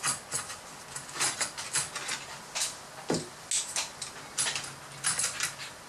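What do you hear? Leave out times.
Irregular small metal clicks and taps as a laptop's copper heat-pipe heatsink is handled, set onto the motherboard and its screws worked with a small screwdriver.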